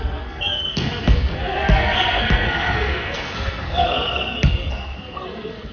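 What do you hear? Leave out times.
Indoor volleyball play on a hardwood court: repeated ball hits and bounces.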